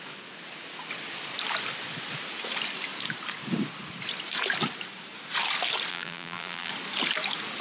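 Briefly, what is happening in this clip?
Water splashing and trickling in small, scattered bursts, about a dozen faint splashes and drips spread irregularly.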